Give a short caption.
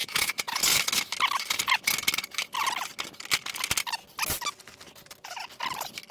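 Hand hacksaw sawing through thin perforated steel cable tray on a workbench.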